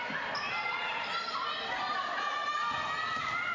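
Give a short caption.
Girls' high school basketball game in play in a school gym: the ball bouncing on the hardwood court, players' shoes and calls, and spectators' voices, all echoing in the hall.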